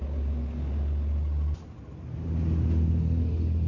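A vehicle engine running, a loud, steady low drone that breaks off abruptly just under two seconds in and comes back about half a second later.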